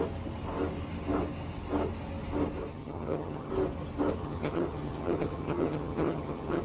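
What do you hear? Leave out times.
Two-roll rubber mixing mill running as the rubber compound is worked between its rolls.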